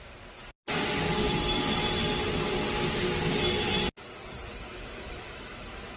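Loud, steady machine noise with a few steady whining tones running through it. It cuts in abruptly about a second in and stops just as suddenly about three seconds later, with quieter room tone before and after.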